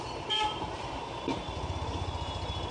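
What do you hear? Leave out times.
A few sharp knocks and clatter as a laser printer's fuser assembly is shifted about on a workbench, over a steady hum.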